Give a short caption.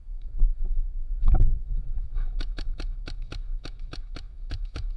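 Paintball marker firing.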